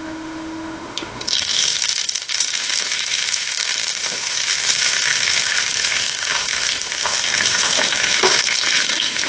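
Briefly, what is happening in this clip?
An egg frying in hot oil in a miniature frying pan over a tiny flame.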